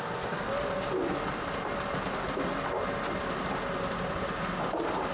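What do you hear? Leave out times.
5.5 m³ self-loading concrete mixer working its loading bucket: engine running with hydraulic whine, and scattered metallic clanks and knocks as the bucket arm lifts.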